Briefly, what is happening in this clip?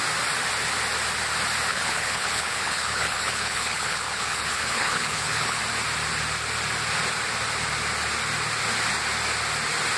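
Steady rushing of a rocky mountain stream as it cascades over boulders, white water running without a break.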